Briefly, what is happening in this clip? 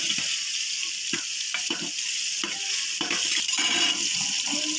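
Potato wedges and spices sizzling in hot oil in a pressure cooker, with a metal ladle scraping and clinking against the pot as they are stirred.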